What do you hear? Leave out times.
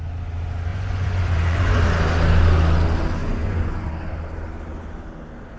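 A motor vehicle drives past.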